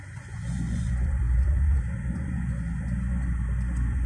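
Car engine and road rumble heard from inside the cabin while driving. It grows louder a little over half a second in, as the car pulls forward.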